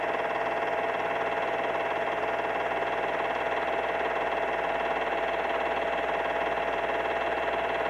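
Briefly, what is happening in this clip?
A home-movie film projector running steadily.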